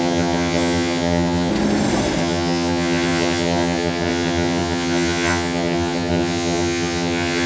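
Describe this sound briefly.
Steam locomotive hissing steadily as it lets off steam.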